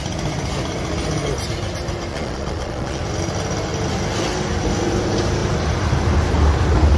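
Street traffic noise with a motor vehicle's engine running close by, its low rumble growing louder toward the end.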